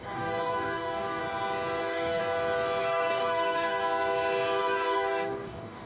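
Nathan K3LA five-chime air horn on a Pennsylvania Railroad EMD E8A locomotive sounding one long blast of about five seconds, a steady multi-note chord that cuts off cleanly, from the approaching train.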